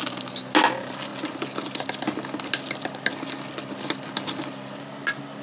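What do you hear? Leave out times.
A metal wire whisk stirring a thick, wet mixture of chopped herbs and egg in a bowl: soft squishing and scraping, broken by a few sharp clicks of metal knocking against the bowl.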